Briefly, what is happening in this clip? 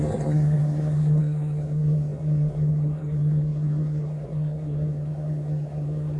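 Ferrari FXX-K's V12 engine idling steadily, its note holding even with small wavers and no revving.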